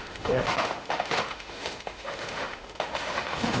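Irregular crackling and scraping of a thin transparent plastic pot flexing and pumice pebbles shifting, as a gloved hand works a large orchid's root ball loose from the pot.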